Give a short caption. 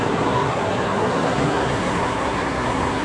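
Steady, even rushing background noise with no distinct events, of the kind of road traffic.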